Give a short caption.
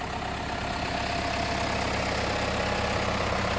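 John Deere 5620 tractor's diesel engine idling steadily, its level swelling and easing a little over the stretch.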